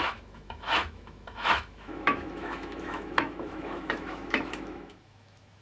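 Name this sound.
knife chopping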